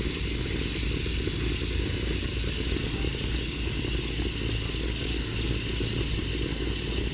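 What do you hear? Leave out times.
Steady hiss of a steam jet from a Monair steam cleaner's wand blasting a motorcycle drive chain, with a steady low rumble beneath it.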